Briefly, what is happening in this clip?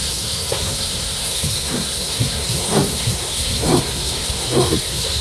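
LNER B1 class 4-6-0 steam locomotive No. 1264 pulling a train away, heard from a carriage behind: a steady hiss of steam.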